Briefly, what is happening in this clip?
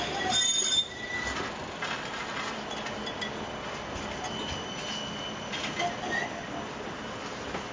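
A city tram passing close, with steady rolling and wheel noise on the rails.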